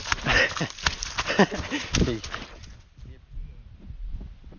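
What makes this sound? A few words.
footsteps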